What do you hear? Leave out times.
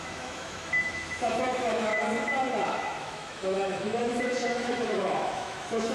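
Electric 1/12-scale RC pan cars racing on an indoor carpet track: a steady mechanical whine, with a high thin tone that comes and goes.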